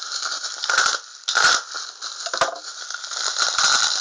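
Plastic bubble wrap being handled and crinkled by hand: a crackling rustle with four or five short, louder crackles.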